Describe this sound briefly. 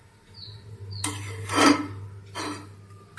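A small knife scraping Vaseline out of a plastic jar.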